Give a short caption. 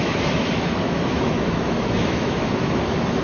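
Machinery of a french fries production line running: a steady, loud mechanical din from potato conveyors and washing machines, with a few short hissing bursts.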